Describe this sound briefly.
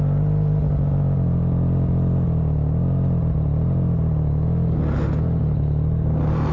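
Triumph Street Triple 765 RS's three-cylinder engine idling in neutral just after start-up, the idle easing down from about 2,200 to about 1,300 rpm.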